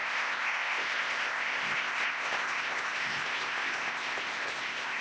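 Studio audience applauding steadily, with a voice faintly under it a couple of times.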